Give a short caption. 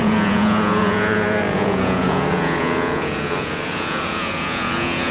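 Several vintage motocross sidecar outfits racing past on a dirt track, their engines revving hard with pitch rising and falling as they accelerate through the bend and away.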